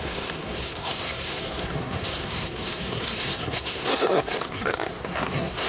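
A plastic bag of milkfish fry crinkling and water sloshing as the bag is worked about in a basin, with a louder burst about four seconds in.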